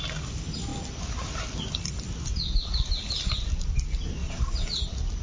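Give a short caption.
Small birds chirping in two quick runs of short high notes, over a steady low rumble. Underneath is the sound of a hand kneading mashed banana and rice flour in a steel bowl.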